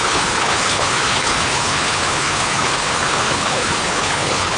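Steady rain from a typhoon falling on leaves: a dense, even hiss with the faint ticks of single drops scattered through it.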